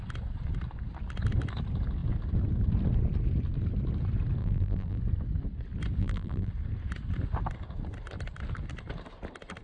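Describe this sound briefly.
Mountain bike riding down a rough natural trail: wind buffeting the microphone and tyres rolling over stones, with frequent sharp rattles and knocks from the bike.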